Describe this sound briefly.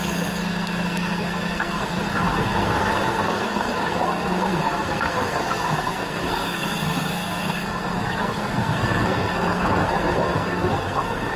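Underwater sound of a scuba diver breathing.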